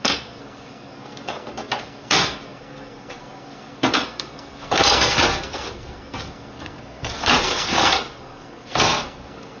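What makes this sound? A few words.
welding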